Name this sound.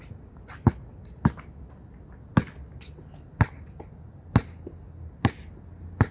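basketball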